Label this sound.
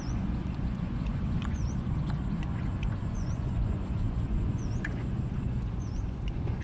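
outdoor ambience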